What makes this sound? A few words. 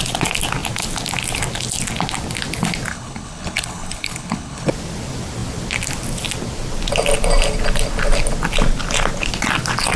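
dog chewing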